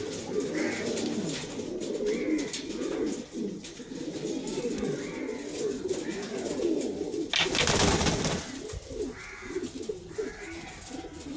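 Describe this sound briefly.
Lakha fancy pigeons cooing continuously, a low throaty rolling coo from several birds at once.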